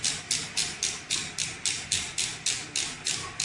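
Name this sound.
micropipette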